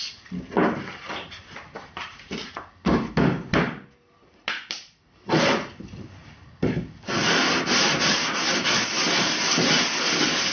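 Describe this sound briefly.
A short hiss of an aerosol spray can and a few handling knocks.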